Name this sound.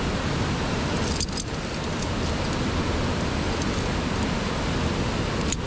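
stream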